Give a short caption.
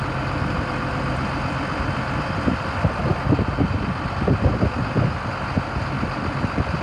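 John Deere tractor's diesel engine running steadily at low speed.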